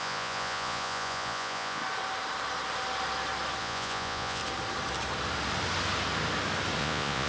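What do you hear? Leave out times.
Diesel engines of a Kiha 58-series railcar train running under power as it pulls along the platform. The sound grows louder as the train draws near.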